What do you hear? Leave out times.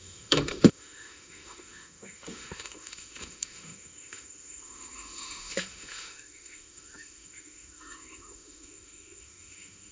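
Riverside ambience: birds giving series of short rising chirps over a steady high-pitched tone.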